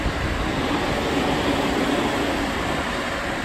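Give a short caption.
Long electric commuter train running along the tracks below, a steady rumble and rush of wheels on rails that fades as it pulls away.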